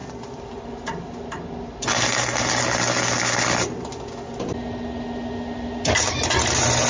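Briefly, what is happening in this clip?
Wire-feed welder laying tack welds on the steel of a truck cab roof: three bursts of crackling arc.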